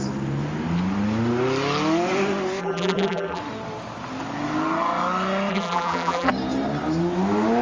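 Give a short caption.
Ferrari sports car engines revving hard as the cars accelerate away one after another.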